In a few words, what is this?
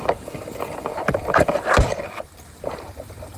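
fishing gear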